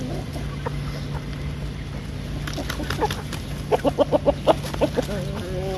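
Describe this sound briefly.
Chickens clucking, young roosters among them.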